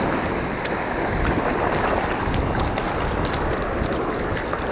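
Sea waves washing over a rocky shore, with wind rumbling on the microphone.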